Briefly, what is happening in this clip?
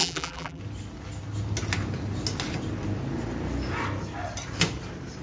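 A metal spoon stirring a chunky chicken and potato stew in a pot, clinking and scraping against the pot's rim and side at irregular intervals, over a steady low hum.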